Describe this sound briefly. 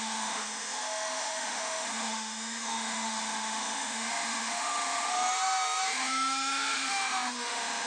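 Handheld rotary tool with a felt polishing wheel: a click.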